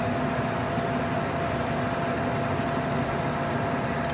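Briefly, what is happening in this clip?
Turret lathe running steadily under cut as it machines a steel spindle part, a constant mechanical hum with a steady high tone and a few faint clicks.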